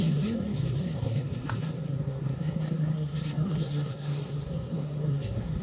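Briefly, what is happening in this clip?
Cloth rag rubbing over a steering rack's metal housing, with a few light clicks of the parts being handled, over a steady low hum.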